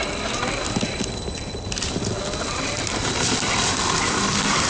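Gmade GS02F Buffalo RC crawler driving over dry pine needles and twigs: scattered crackles and snaps under its tyres over a steady hiss.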